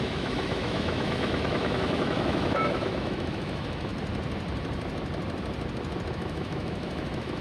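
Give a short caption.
1911 triple-expansion marine-type steam engine running, a fast, dense mechanical beat.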